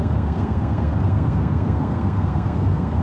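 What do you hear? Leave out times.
Steady road noise inside a car at highway speed on wet pavement: the low rumble of tyres and engine.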